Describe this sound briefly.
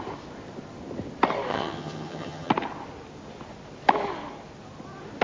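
Tennis rally on a grass court.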